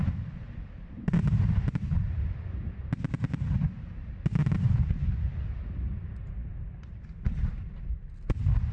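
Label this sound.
fireworks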